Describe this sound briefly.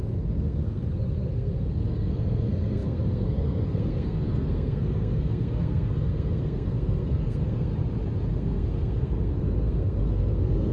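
Loud, steady low rumble heard inside a car's cabin, without breaks or changes.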